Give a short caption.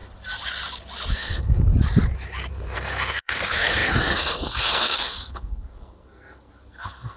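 Electric FTX Vantage 1:10 4x4 RC buggy driving hard across loose dirt, its brushless motor and tyres scrabbling and throwing dirt.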